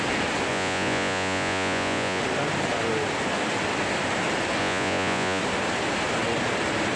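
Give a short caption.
Heavy rain falling hard and steadily on corrugated metal rooftops, an even, unbroken hiss.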